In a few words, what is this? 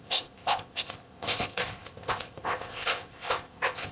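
brush pen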